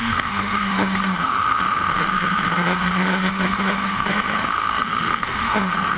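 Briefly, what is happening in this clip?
Dirt bike engine running under way on a gravel road, its pitch climbing and dropping back several times with throttle and gear changes.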